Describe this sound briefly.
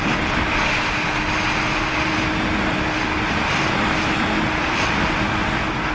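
Jet ski engine running under way, over a steady hiss of water and wind.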